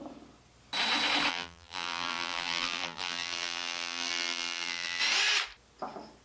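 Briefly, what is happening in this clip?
DeWalt drill boring a small hole, with a tape-flagged bit, into the rim of a black walnut pepper grinder body.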